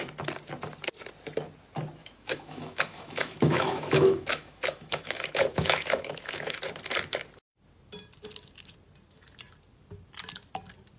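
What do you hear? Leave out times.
Thick green slime dotted with foam beads being squeezed and pressed by hands in a glass dish: a dense run of sticky pops, clicks and crackles.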